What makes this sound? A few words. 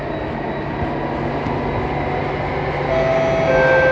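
metro train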